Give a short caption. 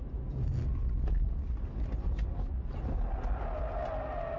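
Low road and engine rumble heard inside a car's cabin.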